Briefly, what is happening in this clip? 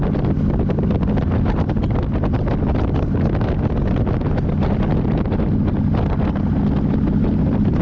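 Motorcycle engine running steadily while riding, its low note holding a fairly even pitch, under heavy wind noise on the onboard microphone.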